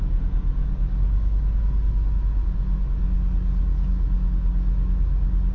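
Audi RS3's five-cylinder engine running steadily at low revs with an even low rumble and no revving. A sharp click comes near the end.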